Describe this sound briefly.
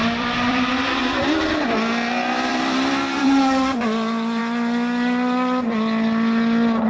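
Citroen Saxo S1600 rally car's 1.6-litre four-cylinder engine revving hard through corners. The pitch climbs and drops again and again as it shifts gear and brakes, with a few sudden breaks.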